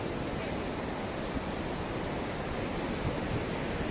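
Steady wind and surf ambience: an even rushing hiss with no separate events.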